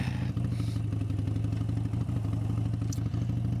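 Harley-Davidson Sportster 72's air-cooled V-twin running steadily under way at road speed.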